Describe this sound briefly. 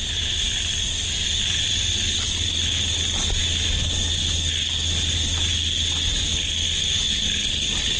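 Night chorus of crickets and frogs: a steady, high-pitched trilling that runs on without a break.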